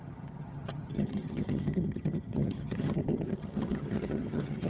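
Giant mountain bike being ridden along a dirt singletrack trail: an irregular clatter and knocking of the bike over the bumps, starting about a second in and loudest around three seconds in.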